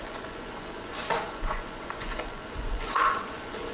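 Cardboard trading-card boxes and a foil card pack being handled and set down on a table: two sharp knocks, the second and louder about three seconds in, with lighter taps and rustles between.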